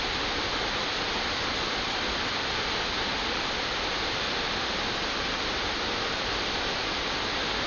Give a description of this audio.
Facing streams and waterfalls, On the bank